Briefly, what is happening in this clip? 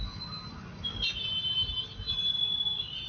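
Slow, jammed street traffic: engine rumble from cars and buses, with long, high-pitched squeals of vehicle brakes coming and going as the traffic creeps forward.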